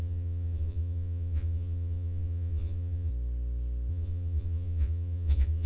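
Computer mouse clicks, about eight to ten scattered sharp ticks, several in quick pairs like double-clicks, over a steady low electrical hum.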